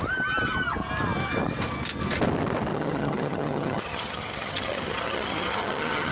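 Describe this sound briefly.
A crowd shouting as people scatter.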